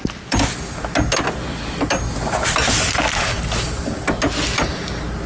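Steel wrenches clinking against each other and against the compression fitting on an AC hard line as two wrenches are set on it to tighten it: a string of irregular sharp metallic clicks and taps.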